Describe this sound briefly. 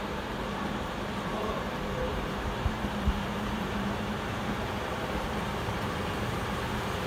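Small truck's engine running as it drives slowly up a narrow street toward and past.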